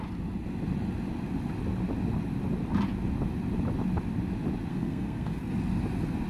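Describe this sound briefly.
JCB 3DX backhoe loader's diesel engine running steadily while the backhoe arm works, with several short sharp clanks as the steel bucket pushes and rolls a concrete culvert pipe.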